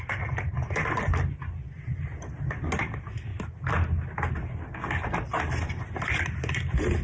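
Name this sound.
plastic toy track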